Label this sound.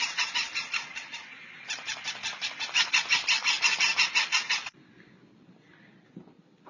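toy dog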